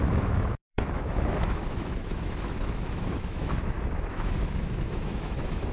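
Wind blasting the microphone of a rider on a Kawasaki Ninja 650 at highway speed, with the bike's engine and road noise underneath as a steady low rush. The sound cuts out for an instant about half a second in, then carries on unchanged.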